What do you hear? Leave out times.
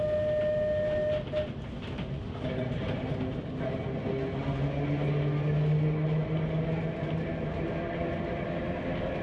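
Manx Electric Railway saloon tramcar running on the line, heard from inside the wooden saloon.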